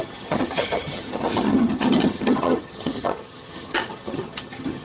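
Plastic toy pieces and a cardboard box being handled: scattered light clacks, knocks and rustles, with a sharper click about four seconds in.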